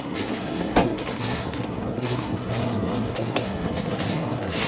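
Steady low rumble of road traffic with a crackly hiss over it and faint engine hum, and one sharp knock about a second in.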